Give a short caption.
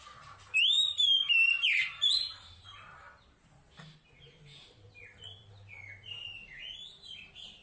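Female Oriental magpie-robin (kacer poci) calling a male.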